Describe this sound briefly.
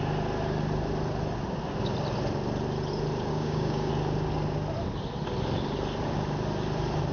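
Go-kart's small engine heard from on board, running hard through a lap.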